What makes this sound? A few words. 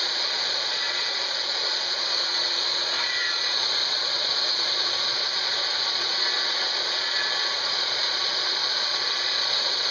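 circular saw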